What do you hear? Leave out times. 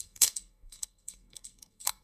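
Fingers flicking and tapping the pull tab and top of an aluminium Red Bull can, close to the microphone: a string of sharp, irregular clicks.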